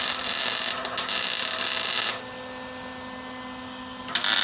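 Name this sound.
welder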